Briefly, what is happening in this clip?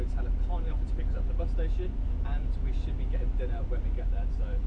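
Steady low rumble of a sleeper bus on the move, heard from inside its passenger berth, with a voice talking over it.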